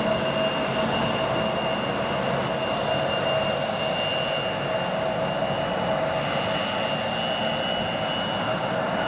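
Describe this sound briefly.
Bombardier CRJ regional jet's two rear-mounted turbofans running at taxi power: a steady whine over a rushing hiss.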